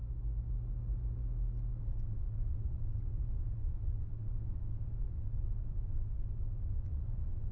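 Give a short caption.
A car driving, heard from the car: steady low engine and road rumble, with the engine note shifting up or down a few times.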